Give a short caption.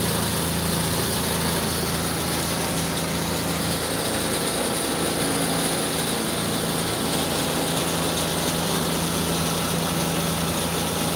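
Water tanker truck's engine running steadily at idle, a low even hum, while its large hose sprays water with a steady hiss.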